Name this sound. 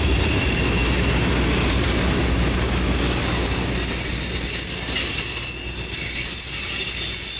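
freight train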